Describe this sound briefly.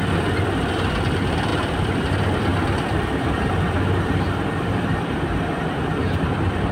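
Tugboat's diesel engines running steadily with a low hum, heard from inside the wheelhouse while the tug pushes its bow against a tanker's hull.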